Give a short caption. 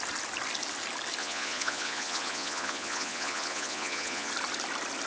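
A stream flowing: a steady rush of water with a constant fine patter of small splashes and trickles.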